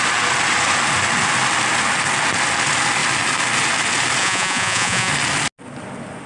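Thin rice-flour batter sizzling in ghee on a hot pan just after being poured, the hiss slowly dying down as it sets. It cuts off suddenly near the end, leaving only a faint background with a few light ticks.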